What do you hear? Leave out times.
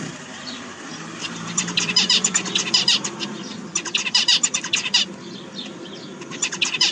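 Zebra finches calling.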